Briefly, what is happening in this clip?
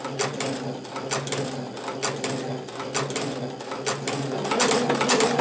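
CLSP leather sewing machine driven by an electric motor through a toothed belt, sewing: a rapid clatter of needle strokes over a steady motor hum.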